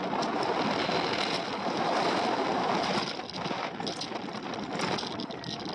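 Wind rushing and buffeting over the microphone of a hang glider's wing-mounted camera as the glider launches off the ramp and flies in the airflow along the ridge.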